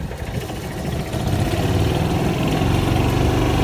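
Golf cart's small engine running as the cart drives along, getting louder about one and a half seconds in.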